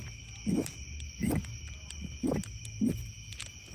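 Rebuilt VW TDI ALH brake vacuum pump turned slowly by hand at its drive coupling, giving a short rush of air with each stroke, several in a row. The pump is pulling strong vacuum and is hard to spin.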